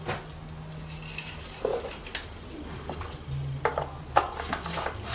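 Scattered light clicks and taps of plastic and metal under the bonnet as the dipstick goes back into its tube, the oil funnel is lifted out of the filler neck and the oil filler cap is refitted, with the taps coming more often in the second half.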